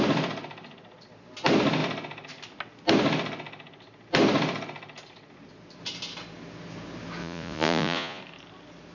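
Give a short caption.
FN FNX-45 Tactical pistol firing 230-grain .45 ACP in slow, steady aimed fire.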